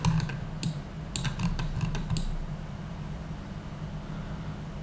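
Light clicks of a computer keyboard and mouse, several in quick succession over the first two and a half seconds, then quiet room tone with a faint steady low hum.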